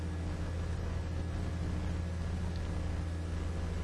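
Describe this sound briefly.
A steady low hum with even lines of pitch over a faint hiss, unchanging throughout.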